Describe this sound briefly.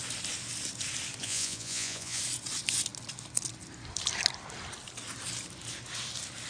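Rubber muck boots squelching and sucking in thick wet mud as the wearer shifts and treads, in irregular wet squishes with a few sharper clicks.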